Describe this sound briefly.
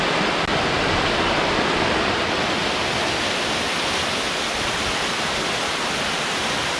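Small mountain waterfall cascading over mossy rock into a pool: a steady rush of falling water.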